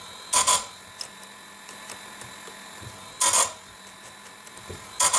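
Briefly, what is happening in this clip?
Electric saw-chain sharpening grinder running with a faint steady hum.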